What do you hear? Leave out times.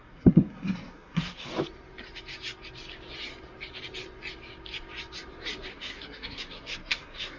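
Gloved hands rubbing boiled linseed oil into a wooden hammer handle.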